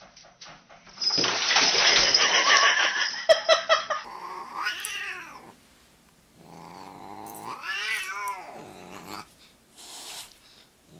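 A loud, rough noise lasting a couple of seconds, then a Siamese cat yowling at a dog: three long, wavering calls that rise and fall.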